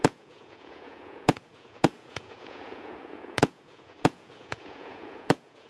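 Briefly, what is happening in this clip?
A 48-shot, 40 mm firework cake firing shot after shot.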